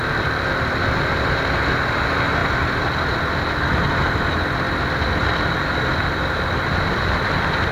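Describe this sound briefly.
TVS Apache RTR 180's single-cylinder engine running on the move, its pitch rising and falling with the throttle, under a heavy wind rumble on the microphone.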